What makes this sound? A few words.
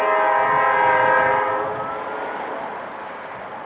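train horn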